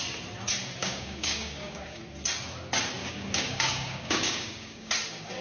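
Steel swords clashing in full-contact armoured sparring, a katana against a longsword, the blades striking each other and the plate armour. About nine sharp metallic hits come at an irregular pace, each ringing briefly in a large hall.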